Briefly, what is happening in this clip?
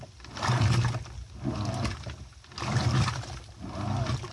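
Electrolux LDD16 top-loading washing machine agitating at its extra-low water level.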